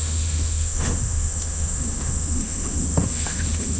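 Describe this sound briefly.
Steady high-pitched chorus of insects.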